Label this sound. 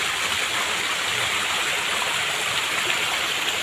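stream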